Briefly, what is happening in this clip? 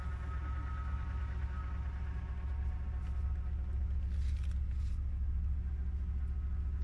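Car driving on a rough dirt road, heard from inside the cabin: the engine and road noise make a steady low rumble with a faint hum.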